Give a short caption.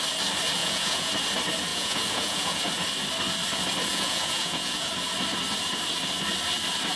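Horizontal band sawmill running as a log on its carriage is fed into the blade: a steady, bright hiss over a lower machine hum.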